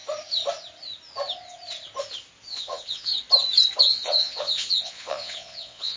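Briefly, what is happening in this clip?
A duckling peeping shrilly over and over, with lower, fast repeated clucking calls from another bird running alongside.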